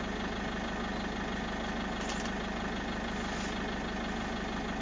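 A vehicle's engine idling steadily, a constant low hum with no change in speed.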